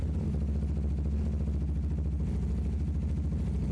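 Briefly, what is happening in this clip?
Kawasaki Ninja sport bike engine running just after starting.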